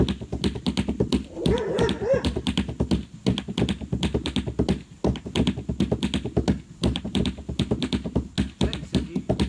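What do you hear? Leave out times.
Hands drumming a fast, steady groove on the side of a canoe hull.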